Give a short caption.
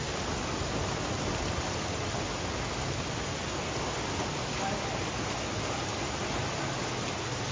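Steady rain falling on a paved street, an even hiss of drops on wet ground and surfaces.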